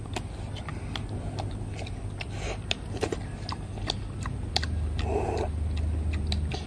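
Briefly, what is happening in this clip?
Eating sounds of cooked field snails being picked from their shells and chewed: a steady run of small, irregular clicks and mouth smacks.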